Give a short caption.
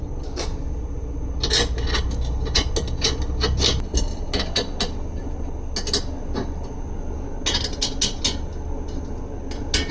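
Small handling sounds of hand assembly work: scattered light clicks and taps of small parts.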